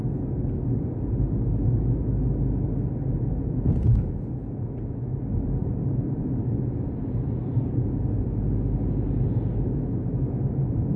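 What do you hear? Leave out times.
Steady car engine and road noise heard from inside the cabin of a moving car, with a faint low hum.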